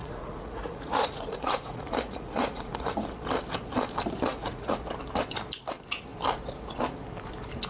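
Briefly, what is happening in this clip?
Close-miked eating of spicy instant ramen noodles: wet chewing with many short smacking clicks.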